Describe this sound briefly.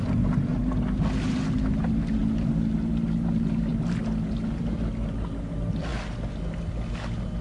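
Sportjet jet-drive tender's engine running as it pulls away, with the churn and splash of its jet wash.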